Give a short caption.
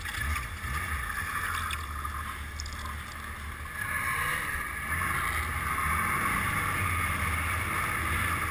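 Snowmobile engine running steadily under way through deep snow, heard from on board the sled.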